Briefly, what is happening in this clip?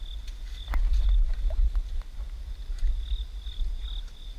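Crickets chirping, a steady high pulsing trill, over a low rumble.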